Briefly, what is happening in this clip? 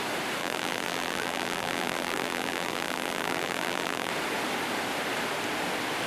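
Steady rush of flowing water in a mountain stream.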